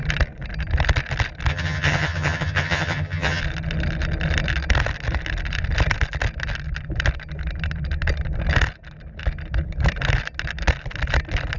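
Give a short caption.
Mountain bike ride noise heard from a camera on the bike: wind buffeting the microphone and tyres rumbling over the dirt trail, with constant rattles and knocks from the bike over rough ground.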